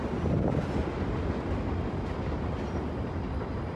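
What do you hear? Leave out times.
R188 subway train running past on elevated track, its wheels clacking steadily over the rail joints.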